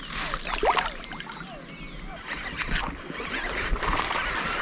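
Water splashing and sloshing at the surface of a shallow, weedy pond, with a few sharp splashes, over many short falling chirps from wild animals calling.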